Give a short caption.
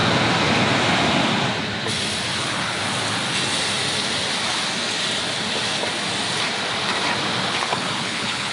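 A steady rush of water noise with a few faint ticks scattered through it.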